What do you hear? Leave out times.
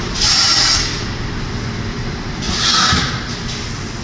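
Paper pulp egg tray moulding machine running through its forming cycle.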